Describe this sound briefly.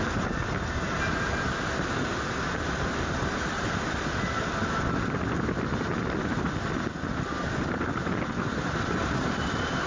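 Diesel engine of a JR West KiHa 40 railcar idling with a steady low throb.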